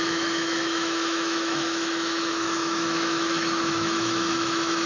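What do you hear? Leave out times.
Black & Decker KX1600 electric heat gun running steadily, its fan giving a constant hum over a rushing hiss of hot air, as it is played along faded plastic car trim.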